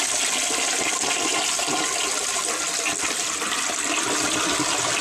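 A 1943 Sentry Sanitary Corporation forward-trap washdown toilet bowl flushing from a Standard 4050 tank: a loud, steady rush of water swirling down the bowl, easing off at the very end.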